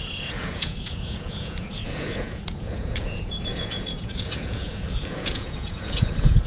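Birds chirping over outdoor background noise, with a few sharp clicks and rustles from handling a hooked bass and its lipless crankbait, and a couple of low thumps near the end.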